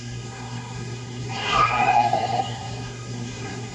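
One short, high, meow-like cry that rises and then falls in pitch, lasting about a second, in an otherwise near-silent room.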